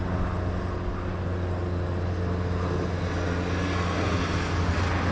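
Maruti Suzuki Swift hatchback driving along a road: a steady low engine and road hum.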